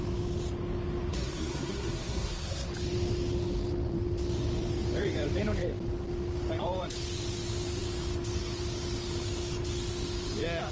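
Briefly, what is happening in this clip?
Compressed-air gravity-feed paint spray gun hissing in bursts as the trigger is pulled and released, over a steady drone with a constant pitched tone.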